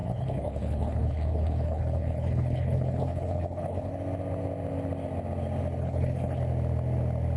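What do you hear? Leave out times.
Pickup truck's engine with a single stack exhaust, heard from the truck bed during a truck pull.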